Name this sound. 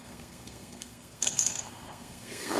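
metal parts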